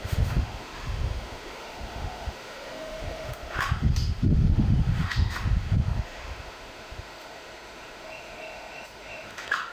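Homemade cardboard AR-15 replica being handled and aimed: low, irregular handling bumps with a few sharp clicks, about four seconds in, again at about five and a half, and just before the end.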